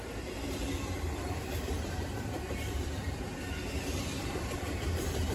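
Double-stacked intermodal container freight train rolling past: a steady, deep rumble of railcar wheels on the rails.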